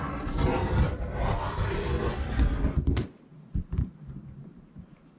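Quilt fabric being handled and rustled for about three seconds, then a sharp click and a few faint ticks as the handling quietens.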